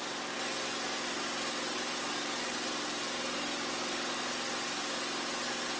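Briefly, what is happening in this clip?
Homemade firewood processor's hydraulic power unit starts up abruptly and runs steadily at a constant pitch.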